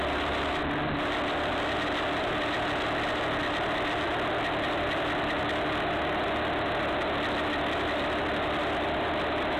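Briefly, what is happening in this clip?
Cagiva Elefant 600 motorcycle engine running steadily while riding, heard through loud, even wind and road noise on the bike-mounted microphone.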